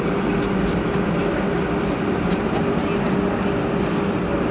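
Airbus A320 cabin noise while taxiing, heard from inside the cabin: the jet engines run at low taxi power, making a steady hum under an even rushing hiss.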